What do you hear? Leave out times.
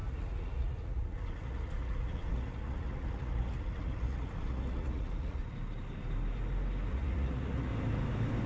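Kenworth T800 dump truck's diesel engine running steadily as it pulls a loaded side-dump trailer through slow city traffic, the drone swelling now and then.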